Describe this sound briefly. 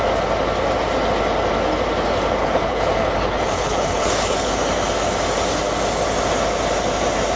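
Diesel engines of a Class 67 locomotive and a Class 43 HST power car idling together, a loud, steady drone.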